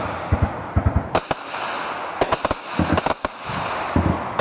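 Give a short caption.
Sustained gunfire: sharp cracks of rifle shots, some single and some in quick bursts, with echoes filling the gaps between them.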